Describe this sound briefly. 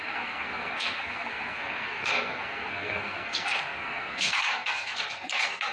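Carrom striker and wooden coins clicking on the board: sharp clacks of the flicked striker hitting coins and coins knocking against each other and the board's frame, some single and some in quick clusters, over a steady hiss.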